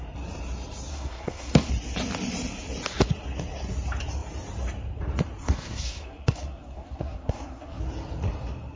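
Cabin noise of a Dodge ProMaster van on the move: a steady low engine and road rumble with frequent short clicks and knocks from rattles and handling.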